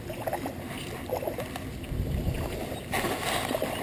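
Light water splashing and lapping at a creek's edge, growing brighter about three seconds in, over a low wind rumble on the microphone, with a sharp click near the end.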